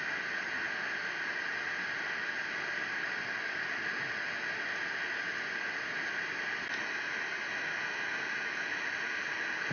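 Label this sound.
ambient noise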